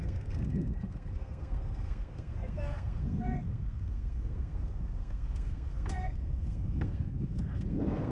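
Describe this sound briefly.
Strong wind buffeting the microphone over water rushing past the hull of an Olson 29 sailboat under sail, a loud steady rumble.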